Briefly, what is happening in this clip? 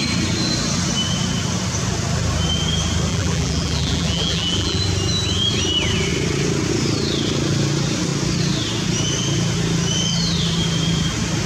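High-pitched animal chirps.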